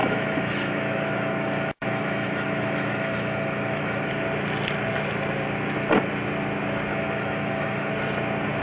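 Sewer inspection camera being reeled out of a cast iron sewer cleanout: a steady machine hum throughout, with one sharp knock about six seconds in.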